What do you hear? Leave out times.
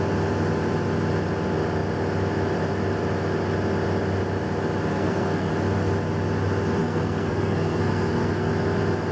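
Aircraft engine drone heard from inside the cabin, steady and loud.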